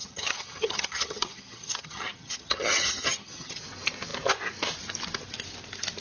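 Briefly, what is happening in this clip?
Close-miked mouth sounds of a person eating seafood: irregular wet chewing and biting, with several louder noisy bursts spread through.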